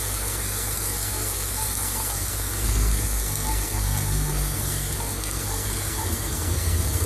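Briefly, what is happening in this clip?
Onion-tomato masala sizzling gently in a non-stick pan on the stove, a steady hiss, with a few soft low knocks as boiled eggs are set into it.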